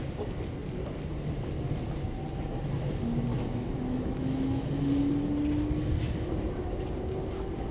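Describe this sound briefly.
Running sound from inside a JR East E231-500 series Yamanote Line train as it accelerates.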